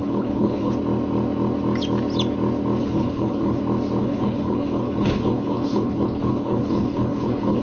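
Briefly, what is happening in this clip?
Forced-air incubator's fan making a loud, steady hum. A few faint short sounds come from a Black Mottled Belgian d'Uccle chick pecking its way out of its egg.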